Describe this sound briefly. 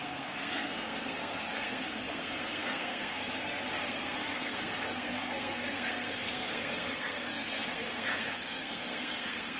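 LMS Princess Coronation class Pacific steam locomotive 6233 'Duchess of Sutherland' hissing steam from its cylinder drain cocks as it moves slowly alongside the platform.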